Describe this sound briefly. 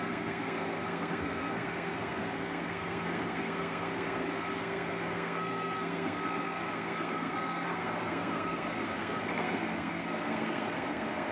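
JR 205 series motor car (MoHa 205) running at speed, its traction motors giving a steady high-pitched whine over the roar of wheels on rail.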